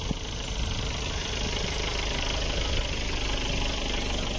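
An engine running steadily at idle, a continuous low rumble.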